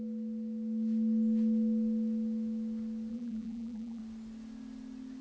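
A drone of steady pure tones, one low and one higher, swelling about half a second in and then slowly fading. About halfway through, a second, slightly higher low tone joins as the upper tone dies away.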